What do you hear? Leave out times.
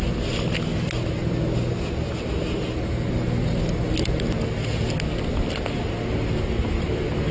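Bicycle riding over a rough dike path: a steady low rumble of tyres and wind, with a few sharp clicks and rattles from the bike.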